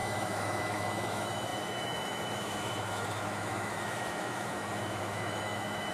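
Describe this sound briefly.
Freezer condensing unit running steadily, its condenser fan motors blowing with a constant hum.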